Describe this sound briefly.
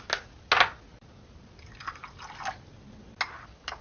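Metal spoons and measuring spoons clinking and tapping against a ceramic bowl and a glass bowl while liquid seasonings are poured and spooned in: scattered clinks and short pours.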